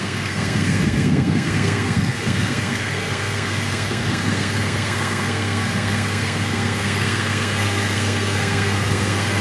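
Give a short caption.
Diesel engine of heavy road-construction machinery running steadily with a low hum, gradually getting louder.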